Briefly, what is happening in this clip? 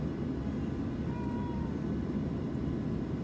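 Inside the cabin of a Boeing 737-700, the steady low rumble of its CFM56-7B jet engines and cabin air.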